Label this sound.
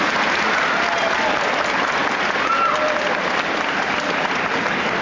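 audience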